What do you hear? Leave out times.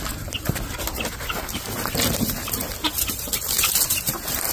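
Chickens clucking, with many short rustles and pecks in straw bedding as they go after a treat dropped among them.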